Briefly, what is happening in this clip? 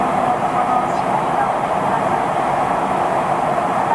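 Steady cabin noise inside a Boeing 737 in flight: the even rush of air along the fuselage and the drone of the jet engines, with no change in level.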